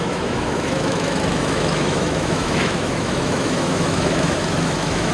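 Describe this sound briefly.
Several rental go-kart engines running together around the track: a steady, overlapping engine drone.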